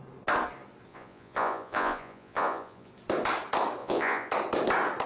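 A series of sharp, hand-clap-like strikes: a few well spaced at first, then a quicker irregular run of about ten in the last two seconds.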